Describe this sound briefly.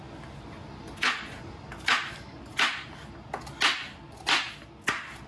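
Kitchen knife chopping a carrot into chunks on a cutting board: about nine sharp knocks of the blade hitting the board, unevenly spaced, with a short pause after the first two.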